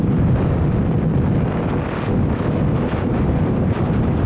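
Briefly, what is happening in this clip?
Steady wind rush on the microphone over the running engine and road noise of a moving motorcycle.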